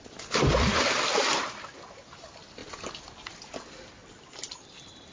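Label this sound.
water splash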